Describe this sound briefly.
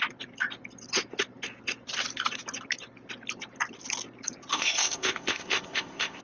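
Lay's Texas BBQ potato chips being bitten and chewed: a rapid run of crisp crackling.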